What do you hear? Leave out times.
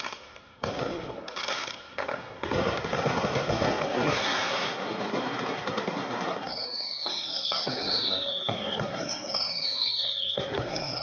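Daytime fireworks battery of aerial shells.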